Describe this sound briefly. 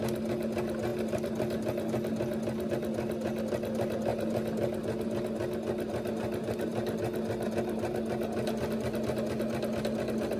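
Singer sewing machine running steadily at speed while free-motion stitching with a closed-toe darning foot, its motor hum and needle stroke even throughout.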